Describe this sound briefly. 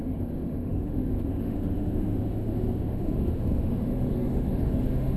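BMW 118d's four-cylinder turbodiesel engine heard from inside the cabin, pulling hard, its pitch rising through the revs, over a dense low road and tyre rumble.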